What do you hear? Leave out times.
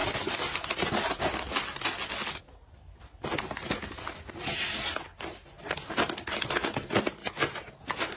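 Clear plastic bags rustling and crinkling as they are handled and packed into a plastic storage bin, among clicks and knocks of plastic containers being moved and set down.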